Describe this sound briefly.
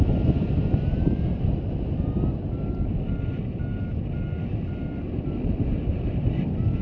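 Wind rushing over the microphone in flight under a paraglider.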